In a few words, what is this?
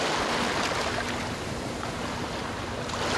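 ocean waves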